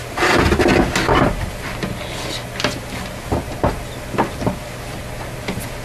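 Clicks and knocks of a cordless drill handled and turned by hand on a workbench: a burst of dense rattling clatter about half a second in, then scattered single clicks.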